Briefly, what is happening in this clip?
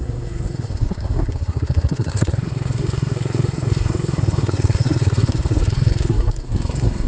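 Quad bike (ATV) engine running steadily while riding across sand, with a few brief knocks.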